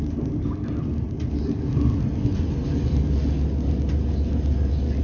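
Steady low rumble inside a Class 455 electric multiple unit carriage as the train runs slowly into a station platform. A low hum grows a little louder about one and a half seconds in.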